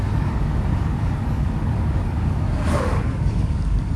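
Steady road and engine noise heard inside the cabin of a moving car, a deep rumble. About three seconds in, a brief rushing sound falls in pitch.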